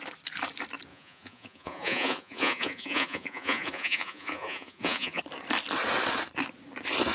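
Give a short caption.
Close-miked eating sounds of jjajang ramyeon noodles with green onion kimchi: several loud slurps.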